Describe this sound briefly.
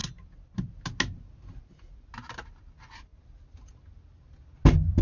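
Irregular clicks, taps and light metallic rattles as a saw blade and a homemade saw table are handled.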